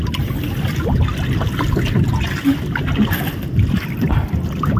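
Seawater splashing and lapping against the wooden hull of an outrigger boat as a swimmer holds onto it, with many small irregular splashes.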